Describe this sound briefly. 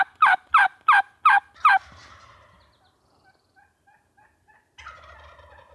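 Turkey yelping, loud and close.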